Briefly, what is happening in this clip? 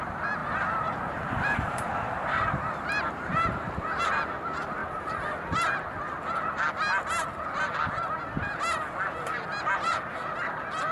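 A huge flock of snow geese calling together: a continuous, dense chorus of many overlapping honks.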